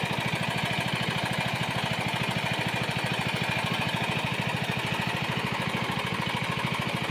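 Small portable generator engine, running on gas from a cylinder, running steadily with a fast, even beat while it powers a soft-serve ice cream machine.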